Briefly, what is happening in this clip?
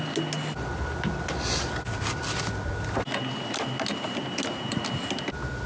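Scattered small clicks and taps of hands working on a car door-mounted side mirror, as its mounting nuts are started by hand on the studs.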